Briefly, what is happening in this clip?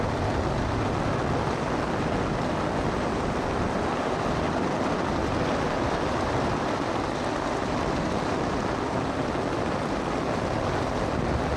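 Heavy downpour pouring onto an umbrella overhead and the street around it, a dense steady hiss, with wind rumbling on the microphone.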